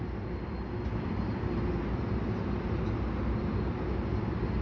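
Steady low rumble and hum of a GMD F59PHi diesel locomotive running with an EXO commuter train of multilevel coaches, growing slightly louder over the first couple of seconds.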